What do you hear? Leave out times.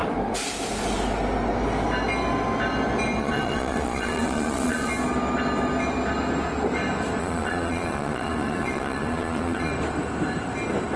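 EMD GP40-2 diesel locomotive, a 16-cylinder turbocharged engine, working as it pulls two passenger cab cars away.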